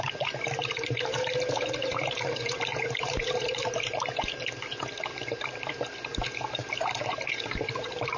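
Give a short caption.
Water pouring from a small pump's outlet pipe and splashing steadily into a muddy puddle.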